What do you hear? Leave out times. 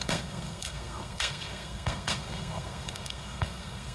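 Bonfire of a burning king boat giving off about seven sharp cracks and pops at irregular intervals, over a steady background din.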